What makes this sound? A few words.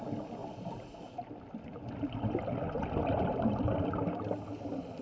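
scuba regulator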